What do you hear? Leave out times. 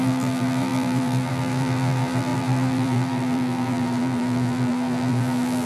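Diesel engine of a Komatsu D155W underwater bulldozer running steadily.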